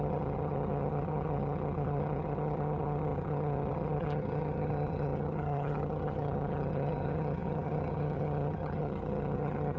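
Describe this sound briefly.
Hydraulic log splitter's engine running steadily, with a few sharp cracks and knocks as maple rounds split on the wedge.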